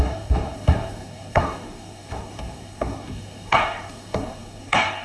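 Fork jabbing repeatedly into a baked sponge cake to poke holes for the three-milk soak, each stab a short sharp tap as the tines hit the baking dish beneath. About a dozen taps, roughly one every two-thirds of a second.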